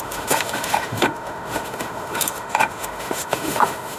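Hands working an engine's ignition coil and its wiring connector loose: scattered sharp clicks and light rubbing, with the two loudest clicks about a second in and near the end.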